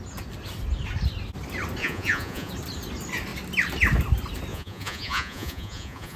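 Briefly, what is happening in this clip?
Outdoor birds calling on and off: short, sharp chirps, often in quick runs of two to four.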